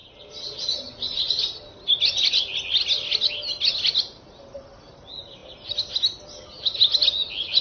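Songbirds singing: bursts of rapid, high chirping and twittering, with short lulls between phrases about one and a half and four and a half seconds in.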